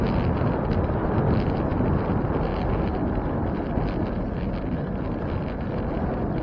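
Steady wind rumble on the microphone of a camera carried on a moving bicycle.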